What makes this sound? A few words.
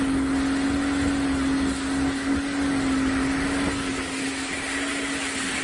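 outboard motor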